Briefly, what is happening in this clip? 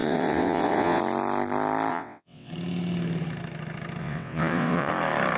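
Motorcycle engines revving and accelerating hard, the pitch rising repeatedly as they pull through the gears. The sound comes in several short stretches that cut off abruptly one after another.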